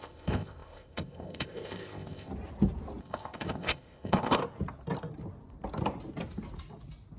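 A glass storm door being opened and walked through: a run of latch clicks, knocks and handle rattles mixed with footsteps and clothing rustle.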